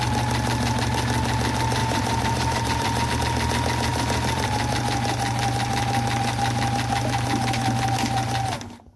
A home sewing machine
clothing, machine, mechanical, sewing, sewing-machine